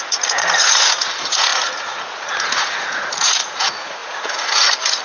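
Via ferrata lanyard carabiners clinking and scraping along the steel safety cable as the climber moves, a run of irregular metallic clicks and scrapes, the loudest about three seconds in.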